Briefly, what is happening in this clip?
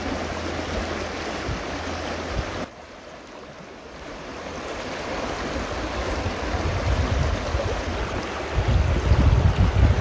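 Shallow river water running steadily over rocks.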